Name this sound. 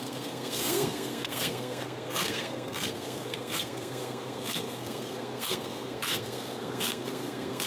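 knife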